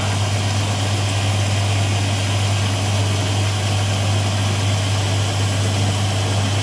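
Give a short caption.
Beko WM74155LS washing machine running steadily.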